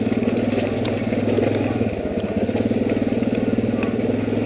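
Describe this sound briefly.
ATV engine running steadily at low revs as the quad crawls down a rough, rocky trail, its pitch wavering slightly, with a few sharp clicks and knocks.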